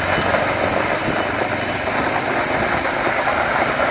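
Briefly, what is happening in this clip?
2018 Arctic Cat Alterra ATV engine running as it is ridden around on gravel, its pitch and loudness rising and falling with the throttle.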